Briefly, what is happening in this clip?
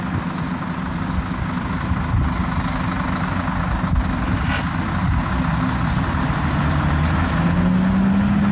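Heavy truck's diesel engine working hard under load, hauling a houseboat up a boat ramp, with the boat's motors pushing as well.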